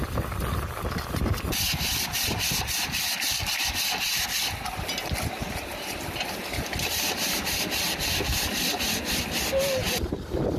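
Rapid rhythmic scrubbing strokes, about five a second, in two spells of about three seconds each, over a steady low rumble.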